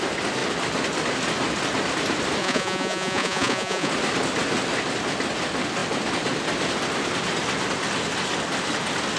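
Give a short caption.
Rapier looms running at full speed: a loud, dense, fast clatter that holds steady without a break.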